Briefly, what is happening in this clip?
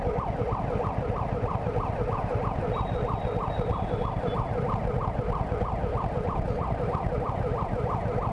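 Emergency-vehicle siren wailing in a fast yelp.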